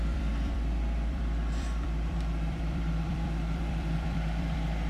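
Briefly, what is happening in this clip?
Mini excavator's diesel engine running steadily under hydraulic load as the machine works its arm and swings.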